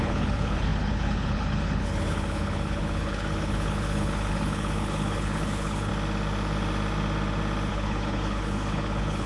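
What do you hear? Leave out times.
Kubota compact tractor's diesel engine running steadily while the backhoe is worked.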